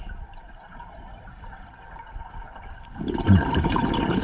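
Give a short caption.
Scuba diver breathing through a regulator underwater.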